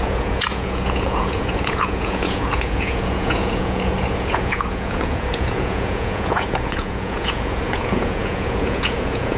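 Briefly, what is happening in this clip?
Close-miked chewing and biting of a fried chicken burger, with wet mouth clicks and crackles scattered throughout, over a steady low hum.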